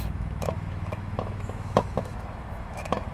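Light, scattered metal clicks and taps, about eight in all, as a thumb screw and wing nut are turned to fasten two aluminum pie tins together, over a low steady hum.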